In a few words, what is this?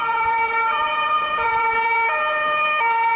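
ambulance siren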